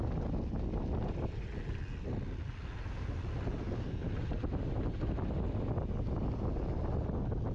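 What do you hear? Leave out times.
Wind buffeting an action camera's microphone, mixed with a Commencal Supreme DH29 downhill mountain bike's knobby tyres rolling over loose gravel and dirt, with a constant clatter of rattles and knocks from the bike over the rough trail.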